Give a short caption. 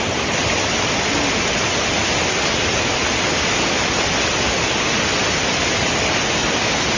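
Steady rush of a small cascading stream running over rocks.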